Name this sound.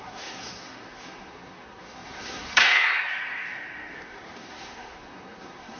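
wooden staff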